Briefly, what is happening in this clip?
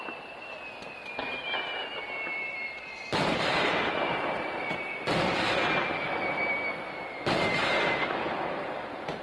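Aerial fireworks display.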